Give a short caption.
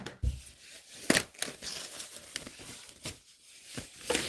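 Subwoofer packaging being handled: crinkling and rustling with scattered clicks and knocks.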